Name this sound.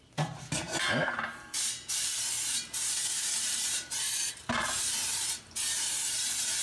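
spray can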